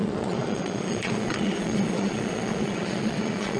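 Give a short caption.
Motorcycle assembly-line ambience.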